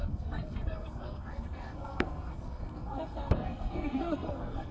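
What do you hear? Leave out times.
Fireworks going off in the distance: several sharp bangs.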